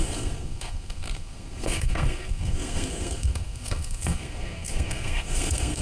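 Irregular light clicks, taps and rustling of paper and tape as hands press strips of double-sided tape onto die-cut paper pieces, with a few sharper clicks about two and four seconds in.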